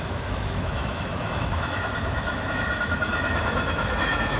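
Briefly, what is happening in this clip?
Cars of a double-stack intermodal freight train rolling past with a steady low rumble and wheels clicking over rail joints.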